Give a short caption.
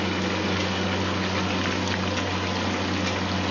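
Chicken deep-frying in hot oil, a steady sizzle over a constant low hum, with a few light clicks of pieces being handled.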